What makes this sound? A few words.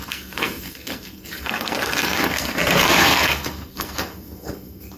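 plastic packaging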